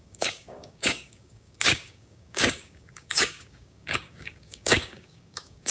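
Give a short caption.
Glossy slime and soft clay being pressed, squeezed and pulled apart by hand.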